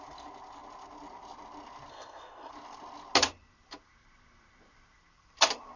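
Technics RS-671 cassette deck's tape transport running steadily, then the Stop piano key goes down with a loud clunk about three and a half seconds in and the mechanism falls quiet. Near the end a second key clunks down for rewind, and the transport starts running again.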